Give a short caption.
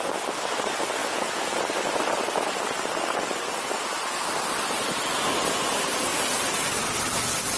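Wind buffeting a roof-mounted camera's microphone on a moving car, mixed with tyre and road noise.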